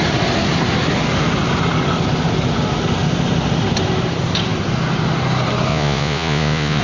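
Street traffic: a steady motor-vehicle engine drone with the general noise of passing road traffic.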